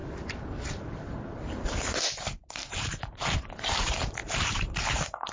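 Clear slime tinted pink with eyeshadow being squeezed and folded by hand, giving a rapid run of crackling pops that starts about two seconds in after a faint start.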